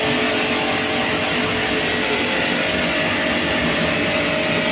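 Pressure washer running steadily, its spray gun jetting water to rinse shampoo foam off a motorcycle: an even motor hum under the hiss of the spray.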